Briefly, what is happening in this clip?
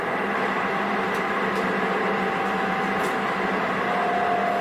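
Steady running noise of a Hokuso 7800 series commuter train heard inside the car in a tunnel. Faint whining tones from its Toyo GTO-VVVF inverter glide slowly downward a few times over the noise.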